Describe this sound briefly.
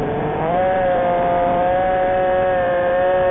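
Electric motor and propeller of an FPV model aircraft whining at a steady pitch.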